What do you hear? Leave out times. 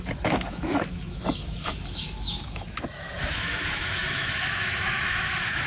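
Shallow muddy water splashing, with plastic toys knocking and scraping in it, under repeated short bird chirps.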